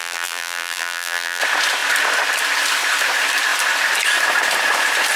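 Open safari vehicle driving along a bumpy dirt track, heard from its seats: a steady drive noise with a constant whining tone, and frequent small rattles and knocks from the body.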